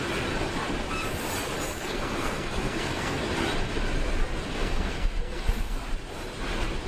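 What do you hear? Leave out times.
Coal train's freight cars rolling past close by, their wheels clicking steadily over the rail joints.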